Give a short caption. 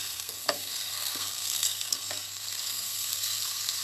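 Thick semolina halwa sizzling in ghee in a wok as it is stirred and turned with a silicone spatula, with a few sharp clicks of the spatula against the pan.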